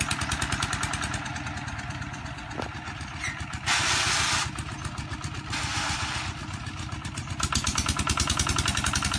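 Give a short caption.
Single-cylinder diesel engine of a công nông farm truck running with a steady, fast chugging beat.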